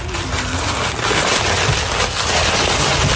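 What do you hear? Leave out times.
Tissue paper rustling and crinkling as a gift is unwrapped by hand.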